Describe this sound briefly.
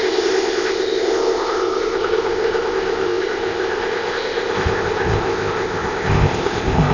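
Small FPV quadcopter's brushless motors and propellers whining.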